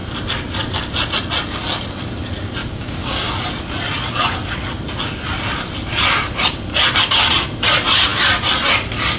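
A glue bottle's tip and the hands rubbing and dabbing on cardstock while craft glue is spread under a paper piece, in quick scratchy strokes several a second, louder and busier from about six seconds in.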